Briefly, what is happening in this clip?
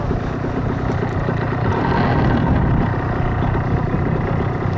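Paramotor engine running at a steady idle, with a few brief louder rushes of noise.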